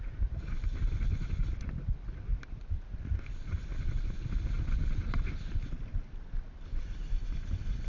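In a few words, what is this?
fishing reel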